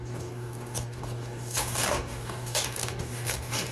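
Small cardboard box being handled, its flaps folded and rubbed: a few short scraping, rustling strokes of cardboard, the loudest about two seconds in, over a steady low hum.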